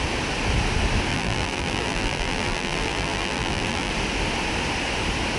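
Steady rush of water pouring over a low dam's spillway and running past, with wind buffeting the microphone, heaviest about half a second in.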